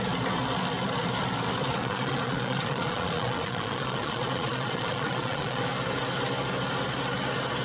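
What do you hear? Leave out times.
Countertop blender motor running at speed, blending frozen banana with milk and yogurt into a smoothie.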